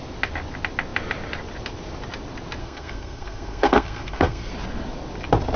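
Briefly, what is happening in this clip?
Handheld static grass applicator being shaken over layout scenery: a run of light clicks and ticks.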